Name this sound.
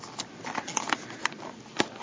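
cardboard box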